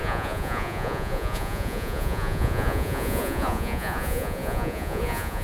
Línyí St, Zhongzheng District - Traditional markets